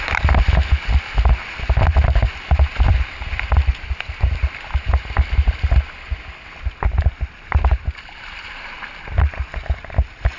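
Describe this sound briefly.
River rapids rushing and splashing against the bow of a racing kayak, heard from a camera on the bow, with many irregular low thumps of water and wind against the microphone.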